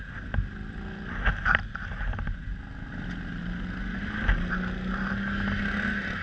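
Quadzilla X8 quad bike engine running at low revs as the quad moves off and turns, its note rising a little in the middle, with a few sharp knocks.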